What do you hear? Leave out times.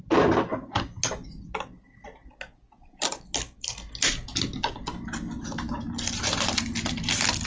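Trading-card boxes and their plastic and foil wrappings being handled and opened by hand: irregular cardboard clicks and taps mixed with short crinkles of plastic.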